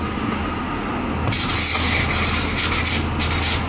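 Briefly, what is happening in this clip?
Thick Sharpie marker rubbing across cardstock mailers as names are handwritten, in clusters of short scratchy strokes. A few sharper taps and knocks come between the names.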